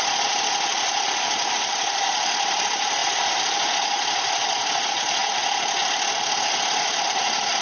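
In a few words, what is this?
sander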